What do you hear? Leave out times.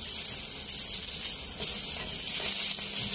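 Oil sizzling in a frying pan over a gas flame as the first step of garlic fried rice (sinangag), with a few scrapes and taps of a spatula against the pan. The sizzle is steady.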